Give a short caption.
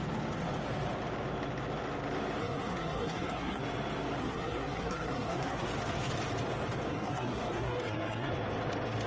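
Steady drone of a truck's engine and tyres at highway speed, heard inside the cab, with scattered light clicks and rattles.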